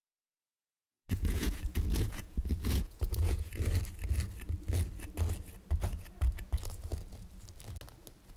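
Close handling sounds of hands holding a chocolate muffin and pushing an Oreo cookie into its crumbly top: dense crackling and crunching over low bumps. It starts abruptly about a second in and dies down near the end.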